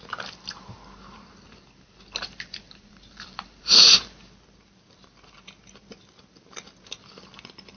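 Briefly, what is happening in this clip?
Close-up eating sounds of a man eating soup and bread from a spoon.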